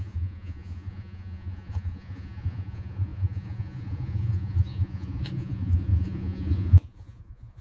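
Low, steady engine rumble of a motor vehicle, growing louder and then cutting off abruptly about six and a half seconds in.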